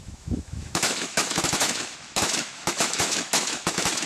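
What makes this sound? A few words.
rifle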